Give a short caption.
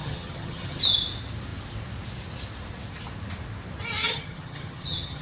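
Short animal calls over a steady hiss.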